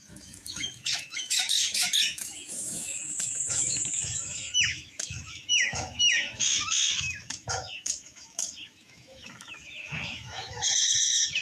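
A feeding flock of common mynas and house sparrows calling: a busy jumble of sparrow chirps and myna whistles. There are a few short falling whistles about halfway, and a loud harsh chattering call near the end.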